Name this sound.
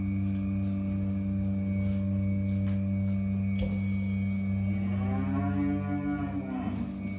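cow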